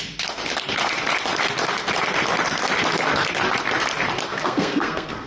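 Crowd applauding, a dense patter of many hands clapping that dies away near the end.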